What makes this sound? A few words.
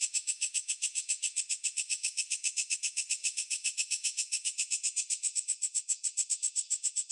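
bush cricket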